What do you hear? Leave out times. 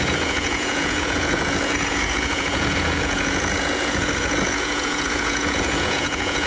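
Electric hand mixer running steadily at one speed, its beaters working through an egg batter.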